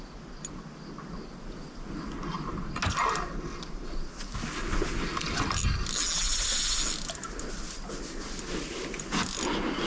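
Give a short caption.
Fishing reel being worked.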